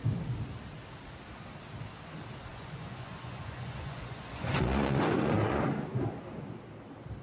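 Steady rain with a loud clap of thunder about four and a half seconds in, fading away over the next second or two.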